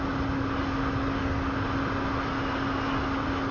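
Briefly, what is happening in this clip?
Personal watercraft (jet ski) engine running steadily, a constant hum held at one pitch over a broad, even rush of noise.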